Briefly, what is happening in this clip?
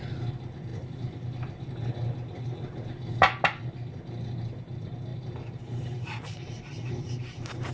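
Wooden rolling pin rolling out a stuffed potato paratha on a wooden board: a repeated rubbing, rasping sound.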